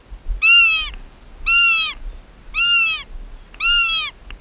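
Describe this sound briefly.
Goshawk calling.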